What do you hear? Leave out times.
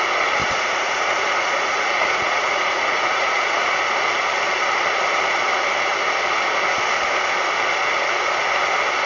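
Steady hiss at an even level, with faint steady tones running through it and no distinct events.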